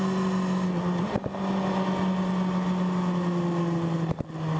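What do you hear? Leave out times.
Sport motorcycle's engine heard from on board at a track pace, with a steady hiss of wind rush.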